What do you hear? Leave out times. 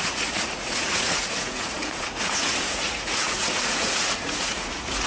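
Oxford-cloth fabric of a folded ice-fishing tent rustling in irregular bursts as it is pushed down into its carry bag.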